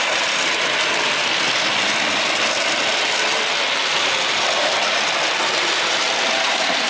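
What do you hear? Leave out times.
Model railway locomotive, a BR Standard Class 4 No. 75027, running along the layout hauling its coaches: a steady mechanical whirr of the motor and gears with the wheels rolling on the track.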